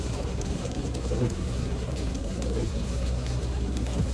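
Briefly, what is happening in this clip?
Steady road noise inside a car's cabin at highway speed on a wet road, mostly a low rumble of tyres and engine, with rain on the car.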